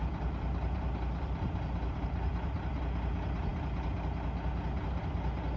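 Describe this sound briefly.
Mack RD roll-off truck's diesel engine running steadily at idle, a strong low hum.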